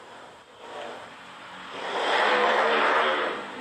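A motor vehicle passing, its engine noise swelling to a peak about three seconds in and then fading.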